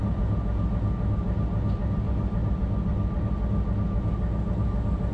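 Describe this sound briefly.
Diesel locomotive running steadily, heard from inside the cab as a loud low drone.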